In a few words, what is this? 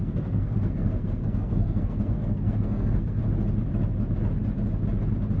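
vehicle engine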